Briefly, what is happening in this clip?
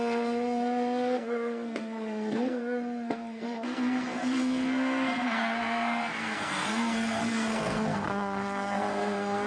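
Racing car engines accelerating hard uphill through bends, each revving up and dropping back on gear changes and lifts. The sound changes abruptly several times as one car gives way to the next.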